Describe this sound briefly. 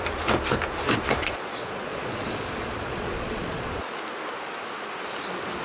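Metal cooking pots and utensils clinking and tapping.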